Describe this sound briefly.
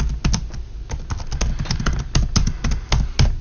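Typing on a computer keyboard: a quick, irregular run of keystrokes.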